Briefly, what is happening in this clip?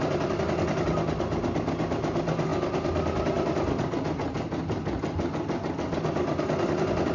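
CNY E900 computerized embroidery machine stitching: the needle runs in a fast, steady clatter as the hoop carriage moves the fabric.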